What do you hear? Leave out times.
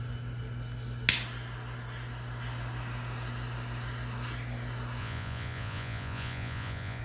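Steady low hum of an electric tumbler turner's motor slowly spinning a resin-coated tumbler.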